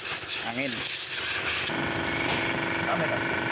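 Compressed air hissing from a blow gun on a compressor hose as washed engine parts are blown clean, cutting off suddenly about two seconds in. A steady mechanical hum follows.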